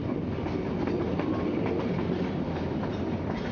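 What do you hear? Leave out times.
Carriage of a 900 mm narrow-gauge electric train running slowly along the track: a steady rumble of wheels on rail, with frequent irregular clicks and rattles of wheels and bodywork, heard from the open end of the carriage.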